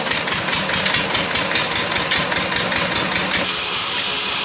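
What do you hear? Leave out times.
A 12 hp single-cylinder water-cooled diesel engine, hand-cranked, catches and picks up speed. Its exhaust beats start slow and quicken into fast, steady chugging.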